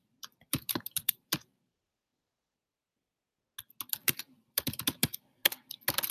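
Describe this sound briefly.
Typing on a computer keyboard.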